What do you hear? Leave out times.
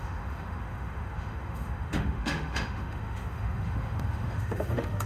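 A few sharp metallic clinks and knocks as grill tools and a metal grate are handled.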